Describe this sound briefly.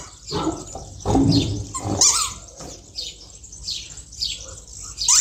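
Dog barking in short bursts during play.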